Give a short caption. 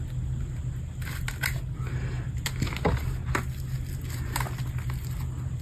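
Paper and plastic album packaging being handled and opened.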